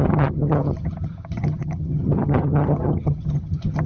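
BMX bike riding over plywood skatepark ramps: tyres rolling and rumbling on the wooden surface in rising and falling washes, with repeated short knocks as the bike crosses the ramp panels, and a steady low rumble from air rushing over the action camera's microphone.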